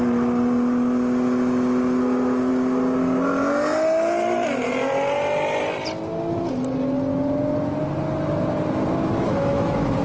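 Hard acceleration of the VW Golf R HGP 3.6 biturbo's engine, heard from inside its cabin over road and wind noise. The engine note holds steady for a few seconds, then climbs in pitch, dropping sharply at upshifts about four and a half, six and a half and nine and a half seconds in.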